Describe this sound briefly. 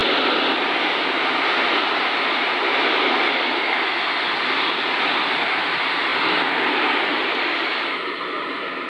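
JR West 223-series electric train passing the platform at speed.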